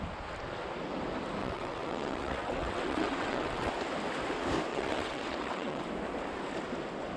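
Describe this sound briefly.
River water rushing and splashing around a kayak in class 2 rapids, with wind buffeting the microphone.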